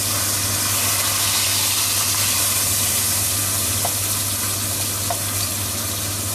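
Chuck eye steak sizzling steadily in hot oil in a frying pan, with two small clicks about three and a half and five seconds in.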